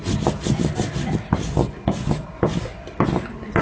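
A block of Howie's hockey stick wax rubbed back and forth over white cloth tape on a hockey stick blade: quick rubbing strokes with a few sharper ticks in between.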